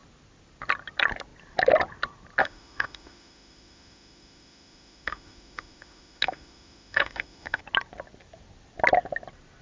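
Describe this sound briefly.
Seawater splashing and sloshing against the camera in short, irregular bursts as a swimmer moves through small waves, with near silence between the splashes.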